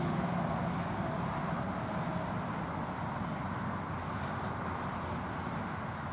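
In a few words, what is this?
truck engine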